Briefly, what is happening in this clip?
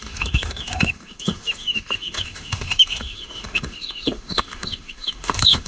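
A group of baby chicks peeping continuously in rapid, high-pitched cheeps, with scattered light knocks and scuffles among them.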